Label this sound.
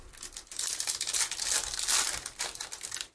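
card wrapper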